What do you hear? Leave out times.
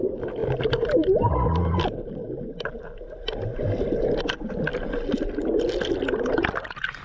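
Muffled underwater sound of a submerged camera.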